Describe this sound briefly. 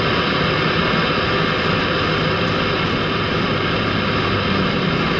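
Steady engine and road noise of a vehicle cruising at highway speed, an even drone with no change in pace.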